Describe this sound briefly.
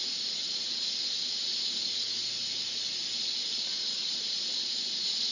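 Instant Pot electric pressure cooker giving off a steady hiss of escaping steam while it comes up to pressure.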